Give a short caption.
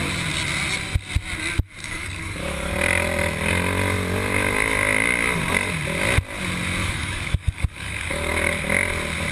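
Motocross bike engine running hard, its pitch rising and falling again and again as it revs up and backs off, heard through an onboard camera's microphone. The sound cuts out briefly several times.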